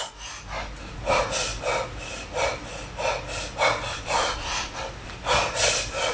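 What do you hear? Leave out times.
A man's hard, rhythmic breathing while snatching a 32 kg kettlebell.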